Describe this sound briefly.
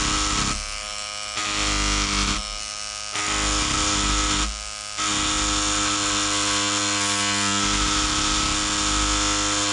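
Cartridge tattoo machine with a large beveler tip running at 8 volts, its needle hammering into cased leather with a steady buzz.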